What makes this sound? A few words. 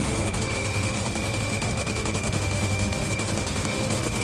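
dragster engine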